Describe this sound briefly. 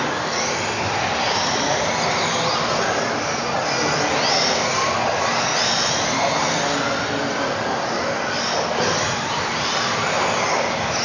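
Several electric RC off-road racing cars running together, their motors making overlapping high whines that rise and fall over and over as they accelerate and brake.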